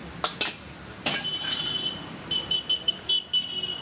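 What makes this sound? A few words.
knife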